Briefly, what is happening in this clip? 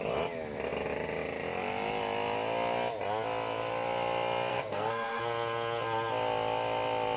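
Homemade bandsaw mill running steadily as its blade cuts through a teak log.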